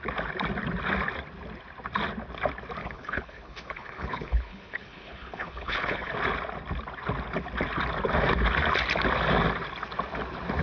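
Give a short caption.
Whitewater in an artificial whitewater channel rushing and splashing around a camera at the water's surface.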